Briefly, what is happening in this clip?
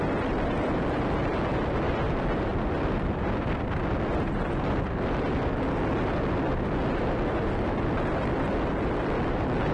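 Freight train of covered wagons rolling past close by, a steady rumble of wheels on rail, overlaid with strong wind rushing on the microphone.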